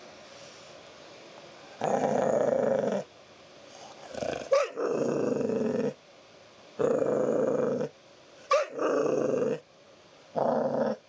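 Pitbull puppy growling in a run of loud growls, about one to two seconds each, starting about one and a half seconds in, with a couple of short high yips mixed in. It is a demanding growl for more petting.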